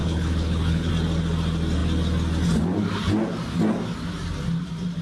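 BMW 730i E32's 3.0-litre M30 straight-six idling steadily, just after a new crankshaft impulse sensor has been fitted to cure rough warm starts. The idle is broken about halfway by a few clicks and knocks before the steady running returns.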